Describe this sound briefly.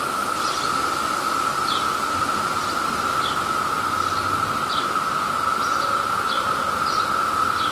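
Chorus of Brood II periodical cicadas: a steady, unbroken drone from many males calling together.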